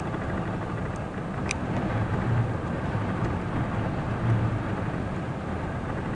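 Steady outdoor wind rumbling and buffeting on the microphone, with a few brief high ticks in the first couple of seconds.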